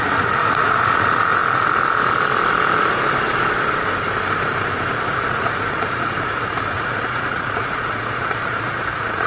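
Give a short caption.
Mash Cafe Racer 250 motorcycle engine running at road speed, heard from on board.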